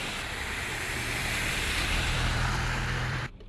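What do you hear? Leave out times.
A car driving through floodwater, its engine rumbling under the hiss and splash of water thrown up by the wheels.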